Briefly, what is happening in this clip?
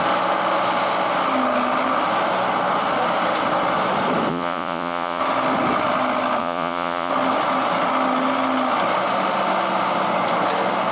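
Diesel engines of a Caterpillar 424B backhoe loader and a Mahindra tractor running steadily.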